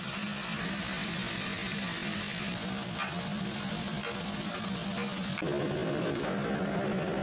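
Beef burger patties sizzling on a flat-top griddle: a steady frying hiss over a low hum, with a few small pops. The sizzle changes in tone about five and a half seconds in.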